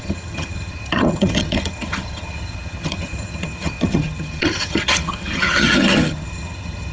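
A wooden lens board and its metal lens flange being handled on a wooden workbench: a few sharp knocks and clicks, and a short scraping rub about five and a half seconds in.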